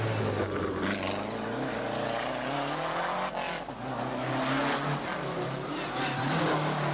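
Rally car engine running hard through a night-stage corner, its pitch rising and falling with the throttle and gear changes, with tyres squealing as it slides.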